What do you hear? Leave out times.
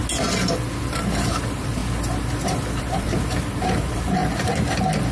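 Wire whisk stirring and scraping in a stainless steel skillet, whisking milk into a flour-and-fat roux for gravy and working the browned bits off the pan bottom. It makes rapid, irregular metal clicks and scrapes.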